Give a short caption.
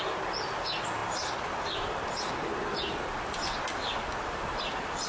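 Small songbirds chirping.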